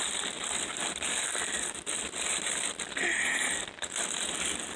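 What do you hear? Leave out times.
Thin plastic wrapping crinkling and rustling as it is pulled off and bunched in the hands while unwrapping new plastic quilting rulers, with scattered small clicks.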